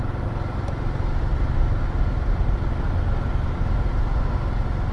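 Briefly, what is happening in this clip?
Motor scooter riding along at steady speed: a continuous engine drone with road and wind noise.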